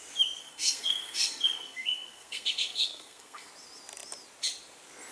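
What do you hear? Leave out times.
Male orange-bellied leafbird singing: rapid, chattering runs of short, varied whistled notes, much of it mimicry of other birds' calls, broken by brief pauses while it feeds.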